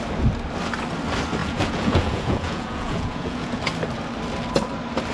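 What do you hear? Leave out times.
A machine running steadily, with frequent sharp clanks and knocks over a continuous rumble.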